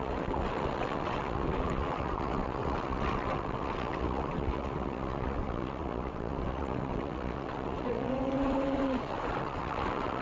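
Wind buffeting the microphone over a choppy sea, a steady rushing noise. A short, steady hum with overtones comes about seven and a half seconds in, and again near the end.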